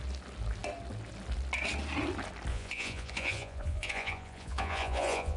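Spatula stirring and scraping chicken and potatoes in a pan, with irregular scrapes about once a second over a steady sizzle.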